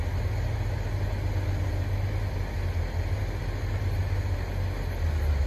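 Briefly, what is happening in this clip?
Heavy diesel engine of a logging vehicle running with a steady low drone.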